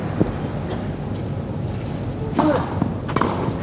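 Tennis balls struck by rackets on a grass court: a sharp serve about two and a half seconds in, the return less than a second later, with a faint knock of a ball bounce about half a second in.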